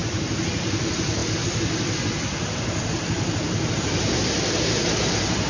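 Steady outdoor background noise: a low rumble with a fainter hiss, no distinct calls or knocks.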